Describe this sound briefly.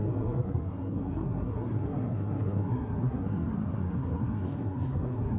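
BMW X3 M40i's 3.0-litre twin-scroll turbocharged straight-six engine and stock exhaust, heard from inside the cabin while driving.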